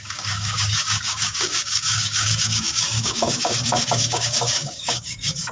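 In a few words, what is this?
brush scrubbing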